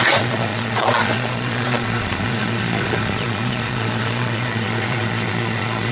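Steady low hum of the Holstein Model 150 corn roaster's small electric drive motor running, turning the roasting baskets.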